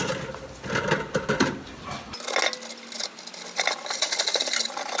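Wire brush scrubbing burnt creosote and soot off the top edge of a bee smoker: short, irregular rasping strokes with scattered sharp clicks of bristles and metal.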